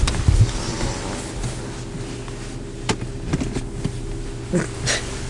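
Steady low hum inside a car cabin, with rumbling knocks in the first second and several short clicks and rustles later on.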